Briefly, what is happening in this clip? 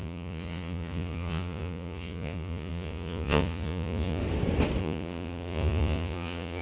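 Kawasaki Nippon Sharyo C751B metro train slowing to a stop at a station platform.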